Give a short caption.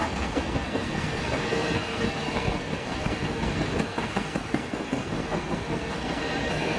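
Freight cars of a long train rolling past at close range: a steady rumble of steel wheels on rail with rhythmic clickety-clack over the rail joints and a faint wheel squeal.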